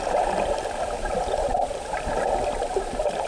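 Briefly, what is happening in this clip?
Muffled shallow-water sound recorded underwater: a steady wash of water.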